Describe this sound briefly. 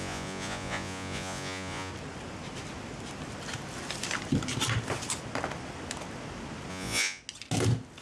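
Scissors snipping jute twine in short, scattered cuts, with small handling clicks and a few louder sharp knocks.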